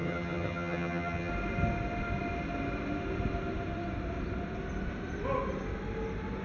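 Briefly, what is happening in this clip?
Electric trains running at a station platform.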